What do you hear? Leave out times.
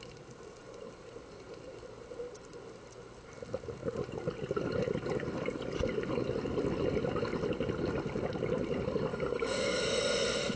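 Scuba diver breathing through a regulator underwater: two long stretches of exhaled bubbles, each ending in a short high hiss that cuts off suddenly, with quieter water noise between them.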